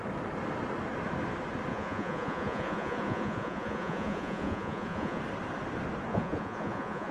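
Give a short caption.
Steady road and wind noise of a car driving slowly, with a distant outdoor warning siren heard faintly.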